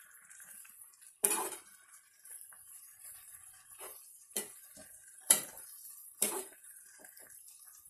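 Metal spoon stirring noodles in an aluminium kadai, knocking and scraping against the pan: a handful of separate clinks, most of them in the second half.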